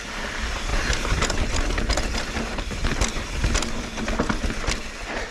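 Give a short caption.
Full-suspension mountain bike descending a loose, dusty dirt trail at speed: a steady rush of wind on the microphone and tyre noise on gravel, with frequent sharp clatters and knocks from the bike rattling over bumps.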